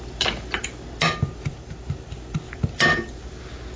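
A cooking utensil knocking against a frying pan: a handful of sharp knocks and clinks, the loudest about a second in and again about three seconds in, each with a brief ring.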